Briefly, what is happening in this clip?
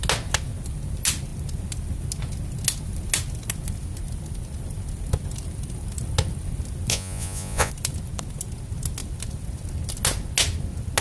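Oak, walnut and hedge (Osage orange) log fire in a fireplace grate crackling.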